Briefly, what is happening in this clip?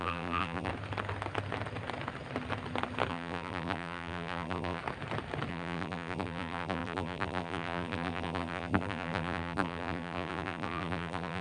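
Steady night rain falling, with dense close drop ticks. Frogs call in short bouts over it.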